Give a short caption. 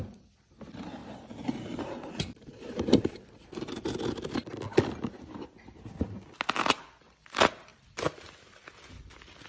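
Plastic packaging crinkling and tearing in irregular bursts as clear wrap and black bubble wrap are pulled off and handled, with several sharp clicks and taps from hard cases and a cardboard box being set down.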